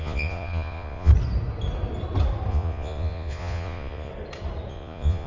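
Badminton rally: rackets striking the shuttlecock with sharp, irregular taps and court shoes squeaking on the floor, echoing in a large sports hall.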